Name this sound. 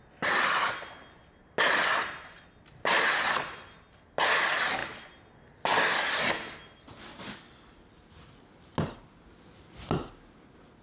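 knife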